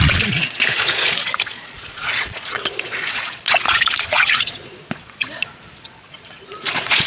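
Shallow, muddy stream water sloshing and splashing in irregular bursts, with a heavy low thump just after the start.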